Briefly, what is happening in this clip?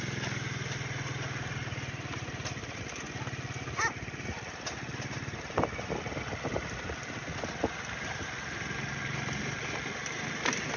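A motor vehicle's engine running steadily at low speed, with a few scattered clicks and knocks over it.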